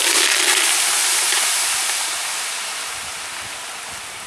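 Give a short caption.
Hot mixture of caustic soda solution and silica gel sizzling in a steel saucepan as it dissolves into sodium silicate, stirred with a wooden spoon.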